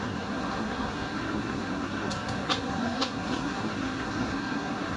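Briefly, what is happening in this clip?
Steady mechanical drone of a fishing boat's engine and deck rope hauler running while crab traps are hauled, with a few sharp clicks and knocks now and then.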